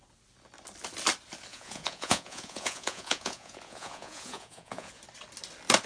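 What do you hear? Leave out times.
Plastic packaging crinkling and plastic toy pieces clicking and knocking as they are handled, in irregular short rustles and taps.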